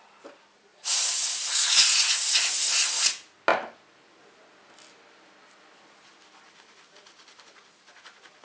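Compressed air blasting dust off projector parts: a loud steady hiss lasting about two seconds, starting about half a second in, then a short puff soon after.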